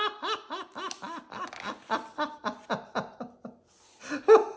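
An adult voice laughing in a rapid run of short 'ha' and 'hee' bursts that fade and drop in pitch, breaks off briefly, then starts again louder near the end.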